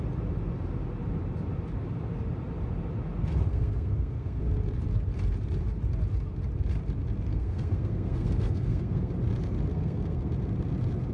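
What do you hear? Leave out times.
Cabin noise inside an Airbus A320 rolling on the runway after landing.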